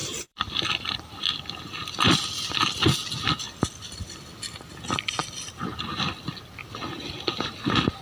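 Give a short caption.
Dry cut stalks and leaf litter crunching and crackling, as if trodden on and shifted, in scattered sharp crunches.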